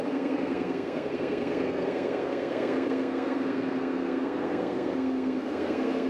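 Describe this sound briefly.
Supercharged 5.0 Coyote V8 of a Ford Mustang GT idling steadily.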